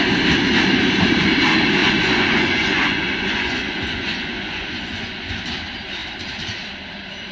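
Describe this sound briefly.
Loaded freight wagons of a coal train rolling past on the rails: a steady rumble and clatter of wheels with scattered sharp clicks.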